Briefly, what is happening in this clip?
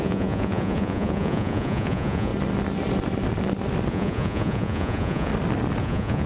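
Multirotor drone's motors and propellers buzzing steadily in flight, a hum whose pitch wavers slightly over a broad rushing hiss, with wind on the microphone.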